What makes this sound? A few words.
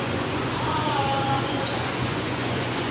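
bird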